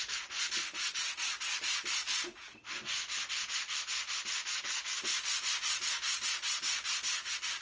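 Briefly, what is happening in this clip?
Hand sanding of cured body filler (Bondo) with 80-grit sandpaper on a sanding block.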